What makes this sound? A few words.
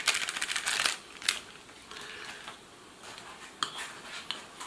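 foil pouch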